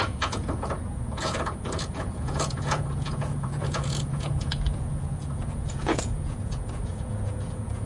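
Scattered small clicks and rattles of a plastic wiring connector and harness being handled while an airbag crash sensor is fitted, the sharpest click about five and a half seconds in, over a low steady hum.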